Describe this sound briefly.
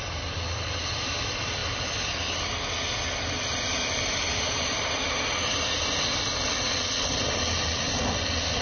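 Jet engine mounted in a pickup truck's bed running loud and steady.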